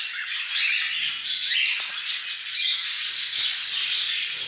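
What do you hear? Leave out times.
White-face cockatiels squawking and chirping without a break, with a couple of brief lulls.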